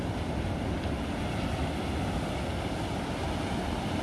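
Ocean surf breaking along the shore as a steady rush, with wind rumbling on the microphone.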